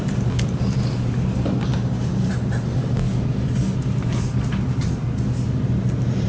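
Phone handling noise: scratchy rubbing and scattered light clicks on the microphone over a steady low hum.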